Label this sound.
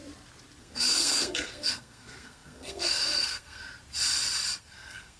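blowing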